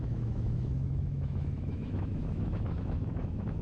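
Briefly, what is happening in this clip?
Wind buffeting the microphone and water rushing along the hull of a 26-foot Cheetah Wildcat deck boat running at speed, with the engine's low drone underneath.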